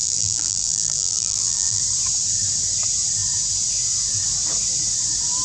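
Steady, high-pitched drone of forest insects, with a few faint ticks and a short chirp near the end.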